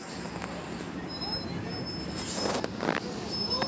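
Nova Bus LFSA articulated city bus driving past in street traffic, with engine and road noise. There are a few brief high squeaks and a burst of hiss about two and a half seconds in.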